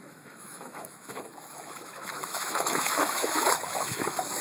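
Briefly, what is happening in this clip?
Lake water splashing and sloshing in the shallows.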